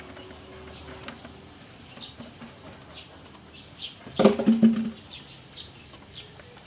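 Small birds chirping now and then, short high chirps spaced irregularly. About halfway through, a brief clunk and rustle as a plastic oil jug is handled, the loudest sound.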